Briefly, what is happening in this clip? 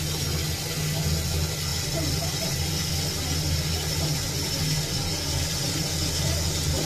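Foam-filled bathtub: a soft, even fizzing hiss of bubbles over a steady low hum that does not change.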